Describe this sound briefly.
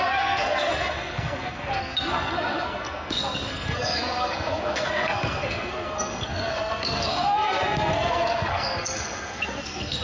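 Men's volleyball rally in a large sports hall: players shouting and calling to each other, with sharp knocks of the ball being struck and landing on the court. The hall echoes.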